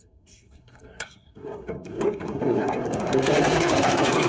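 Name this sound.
anchor chain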